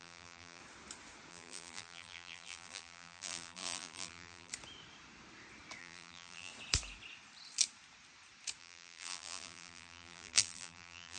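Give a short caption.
Dry twigs snapped by hand into short pieces: an irregular string of sharp cracks, a few much louder than the rest.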